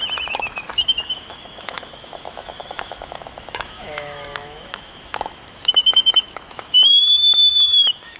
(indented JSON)
{
  "title": "United States Minor Outlying Islands - Laysan albatross dancing ...",
  "date": "1997-12-27 11:15:00",
  "description": "Laysan albatross dancing ... Sand Island ... Midway Atoll ... calls and bill clapperings ... open Sony ECM 959 one point stereo mic to Sony Minidisk ... warm ... sunny ... blustery morning ...",
  "latitude": "28.22",
  "longitude": "-177.38",
  "altitude": "14",
  "timezone": "Pacific/Midway"
}